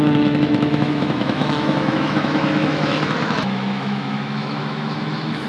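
Racing hatchback engines running at steady high revs through a corner. A little past halfway the sound cuts abruptly to a different, lower-pitched engine note.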